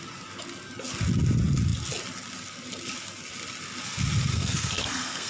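Fried rice sizzling with a steady hiss in a steel wok as soy sauce is poured on and a metal spatula starts stirring, with a short scrape-click of the spatula near the end. Two low rumbling bumps, the loudest sounds, come about a second in and again about four seconds in.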